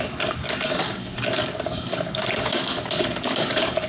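Socket ratchet clicking in quick, uneven runs as it backs out a 10 mm bolt on the throttle cable bracket. The clicking is densest in the second half.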